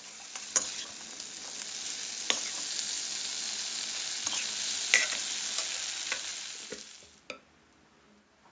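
Tofu cubes and chilies sizzling in sauce in a metal wok while a metal spatula stir-fries them, with a few sharp scrapes of the spatula on the pan. The sizzling stops suddenly about seven and a half seconds in.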